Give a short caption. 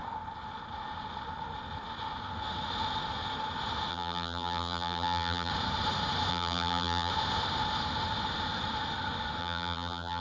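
E-bike in motion.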